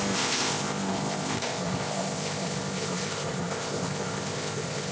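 Motor boat's engines running steadily underway, a low drone with wind and water hiss over it. The sound drops out for an instant about one and a half seconds in, then carries on with a slight pulse in the drone.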